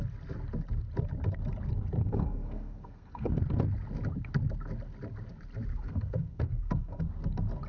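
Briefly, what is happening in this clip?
Edon TS515 single scull being rowed.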